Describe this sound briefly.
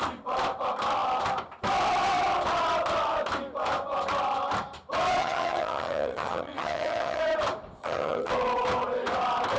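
A group of men chanting and singing together at the top of their voices in a small, echoing dressing room, with hand claps, in a victory celebration. It is very loud throughout.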